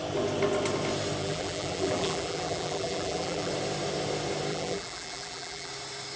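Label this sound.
glassware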